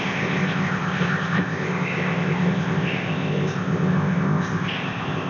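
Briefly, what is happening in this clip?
Steady highway driving noise heard inside a pickup truck's cab: engine and tyres droning with a constant low hum.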